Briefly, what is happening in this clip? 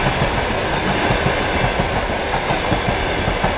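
EP20 electric locomotive passing at speed with a long passenger train.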